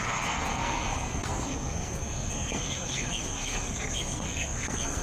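Tennis rally: three sharp pops of the ball off racket strings and the hard court, about a second and a half apart, the first the loudest. A faint wash of distant crowd cheering near the start and a steady high thin whine run beneath.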